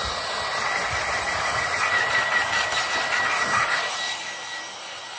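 Cordless battery-powered air gun (electric blower) spinning up at the start and running steadily, a high-pitched motor whine over rushing air as it blows dust off the guitar.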